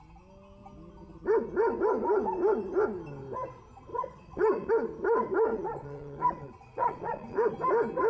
Epar.Od. Chanion - Sougias, Kandanos Selinos 730 09, Greece - sheep bells and dogs
just before evening, the dogs barks mix with the sheep's bells and baa's in this rural beautiful mountain side. (44,100 16 bit Roland R-05 stereo rec)